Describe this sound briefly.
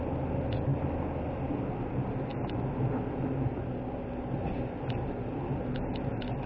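Suzuki Wagon R kei car's small three-cylinder engine and road noise heard from inside the cabin while driving.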